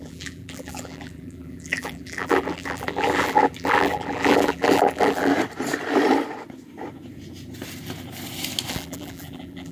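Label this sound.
dog eating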